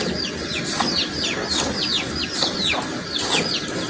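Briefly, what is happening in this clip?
Hand milking of a cow into a steel pail.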